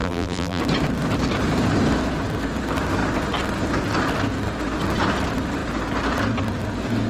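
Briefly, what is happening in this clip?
Cat 307SSR mini excavator's diesel engine running steadily at work, with a dense crackle of sharp clicks and snaps over it.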